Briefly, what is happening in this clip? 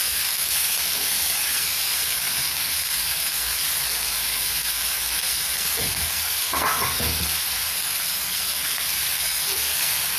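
Sliced napa cabbage sizzling steadily in a wok of hot oil and fried chili-garlic spices.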